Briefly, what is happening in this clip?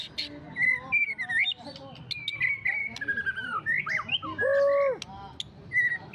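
White-rumped shama (murai batu) singing continuously: a varied string of loud whistles, rising and falling sweeps and rapid trills.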